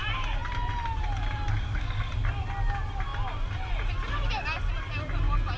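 Indistinct voices of players and spectators calling out across a softball field, with drawn-out, rising and falling calls, over a steady low rumble.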